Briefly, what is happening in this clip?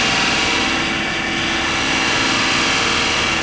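Cincinnati No. 2 OM centerless grinder grinding a part on a through-feed pass with coolant flooding the wheels, a pass taking off ten thousandths: a steady grinding hiss over a machine hum.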